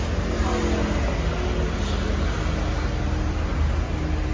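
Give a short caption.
Street traffic: a steady low rumble of road vehicles running.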